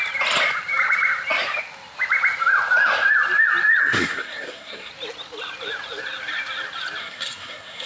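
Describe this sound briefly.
Animal calls.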